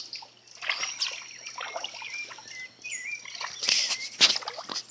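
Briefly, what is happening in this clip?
Tambaqui fish splashing at the water surface as they snatch feed, in irregular bursts of splashing and sloshing: a feeding frenzy.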